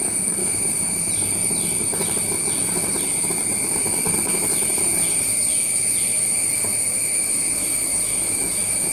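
Low steady noise of a gas burner heating a pot of simmering milk kashaya. Over it run a steady high whine and a string of quick, high falling chirps, about two a second.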